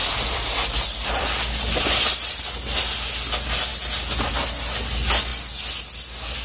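Compressed air hissing from an air compressor's long-nozzle blow gun, swelling and easing as it is worked over a car's interior door panel to blast grime and cleaner out of the seams.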